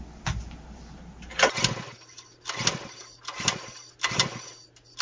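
Recoil starter cord of a small petrol walk-behind tiller being pulled five times in quick succession, each pull a short whirring rasp of the engine turning over without firing. The engine will not start after sitting unused for 18 months; the owner suspects stale ethanol (E10) petrol gumming it up. Two light knocks come before the first pull.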